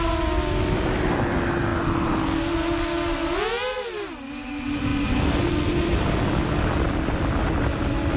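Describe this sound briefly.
FPV racing quadcopter's electric motors and propellers whining steadily under throttle.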